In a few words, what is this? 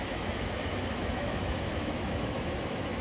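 train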